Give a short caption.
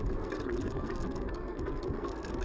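Car engines and traffic running in a queue at a red light.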